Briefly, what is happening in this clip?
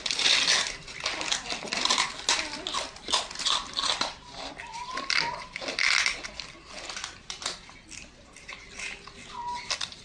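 Crinkling and crunching of round cakes as two monkeys handle them and bite into them: a rapid irregular run of small crackles and crunches.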